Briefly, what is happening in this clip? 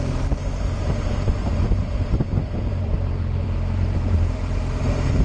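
BMW R 1200 GS flat-twin boxer engine running as the motorcycle cruises, its pitch drifting gently up and down with the throttle, under a steady rumble of wind on the microphone.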